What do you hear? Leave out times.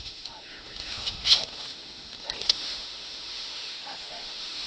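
Skis scraping and hissing over packed snow.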